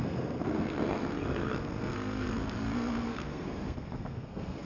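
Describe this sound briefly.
2016 Suzuki RM-Z450's single-cylinder four-stroke engine heard close up from the rider's helmet, revving up and falling back again and again as the throttle is worked around the motocross track.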